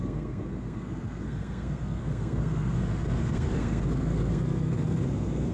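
Street traffic heard from within moving traffic: the rumble of vehicle engines and tyres. It gets louder near the middle as a loaded cargo truck is passed at close range.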